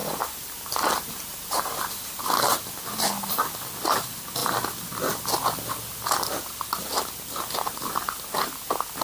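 Footsteps crunching on loose gravel at a steady walking pace, about two to three steps a second.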